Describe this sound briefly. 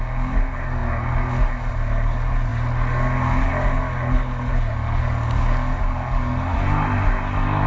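2019 Yamaha EX WaveRunner's three-cylinder four-stroke engine running under way, with water and wind rushing past. The engine pitch shifts up and down several times as the throttle changes.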